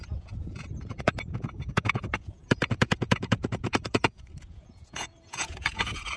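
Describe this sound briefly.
Hand work fitting a solar roof hook and its flashing into clay roof tiles: scraping and clicking of the flashing and tiles under gloved hands and a hand tool.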